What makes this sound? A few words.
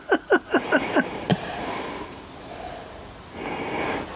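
engine cranking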